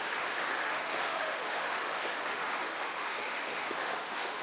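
Wedding guests applauding: a steady round of clapping from the congregation greeting the couple's kiss.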